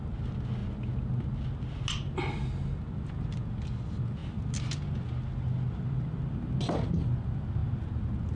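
Long-handled cable lug crimper squeezing a copper lug onto heavy battery cable: a sharp metal click and a short scrape about one and a half seconds in, and a smaller click a few seconds later. Two loud knocks come close together about six and a half seconds in as the tool is set down on the workbench. A steady low hum runs underneath.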